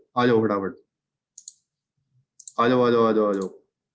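A man's voice in two short stretches, with two brief computer mouse clicks in the pause between them.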